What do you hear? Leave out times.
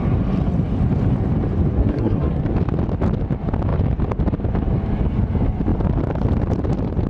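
Strong gusting wind buffeting the microphone in a dust storm, over the engines of dirt-track race cars running laps on a clay oval.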